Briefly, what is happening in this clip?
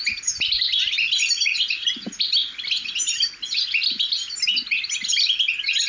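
European goldfinch chatter: fast, dense twittering with no pause.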